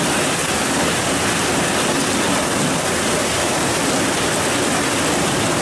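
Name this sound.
rain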